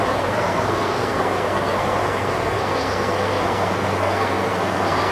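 Steady outdoor street noise with a constant low hum underneath, and a few faint high chirps scattered through it.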